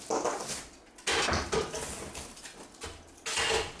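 Three sharp knocks on timber, the third about two seconds after the second, each dying away quickly: hammer work to get leftover nails out of old jarrah boards.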